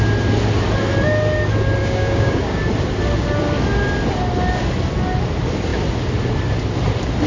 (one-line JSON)
{"title": "Tamsui Dist., New Taipei City - On the river bank", "date": "2015-08-24 16:06:00", "description": "Tide, On the river bank, Erhu, Dogs barking\nZoom H2n MS+XY", "latitude": "25.17", "longitude": "121.43", "timezone": "Asia/Taipei"}